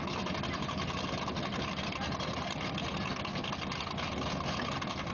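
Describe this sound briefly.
Twin supercharged engines of a 1200 hp Fountain offshore powerboat running at low speed. They give a loud, steady rumble with rapid exhaust pulses throughout.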